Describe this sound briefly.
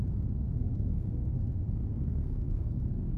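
Airbus A330 airliner cabin noise: a steady, loud, low rumble of engines and airflow, unchanging throughout.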